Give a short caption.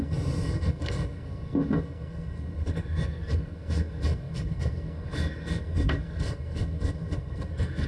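A rag wiping and rubbing metal polish onto the frets of a masked guitar neck: repeated soft rubbing strokes, a few sharper knocks against the neck, and a steady low hum underneath.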